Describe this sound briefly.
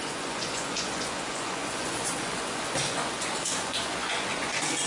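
Kitchen tap running into a stainless-steel sink, with sharp clinks and clatters of dishes being handled.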